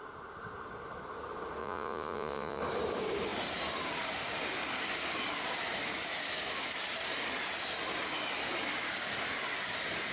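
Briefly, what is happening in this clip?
NS double-deck Intercity electric trains passing along the platform.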